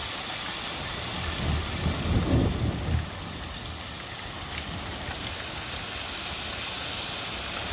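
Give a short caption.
Heavy rain falling steadily.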